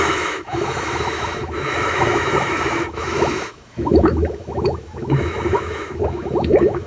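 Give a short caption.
Milk bubbling and popping as air is blown through a drinking straw into a glass.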